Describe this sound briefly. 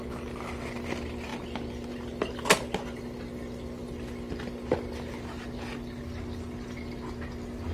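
Cardboard shipping box being handled and its flaps opened, giving scattered light clicks and taps.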